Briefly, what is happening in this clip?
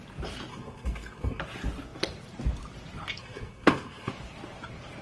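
Eating sounds: a plastic fork scraping and tapping a paper plate as noodles are scooped, and chewing. Scattered sharp clicks and a few low knocks.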